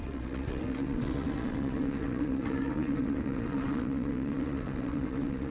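Steam locomotive running, heard from its footplate: a steady, dense rumble of the engine and wheels on the rails, with a light knock near the end.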